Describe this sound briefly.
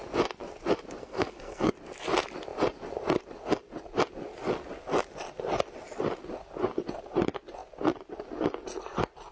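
Close-up crunching of crushed ice being chewed in the mouth.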